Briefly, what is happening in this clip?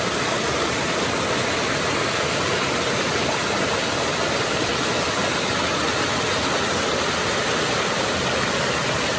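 Shallow river running fast over rock ledges and small rapids: a steady, even rush of water.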